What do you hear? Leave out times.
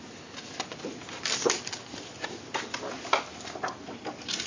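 Paper sheets and collage posters being handled.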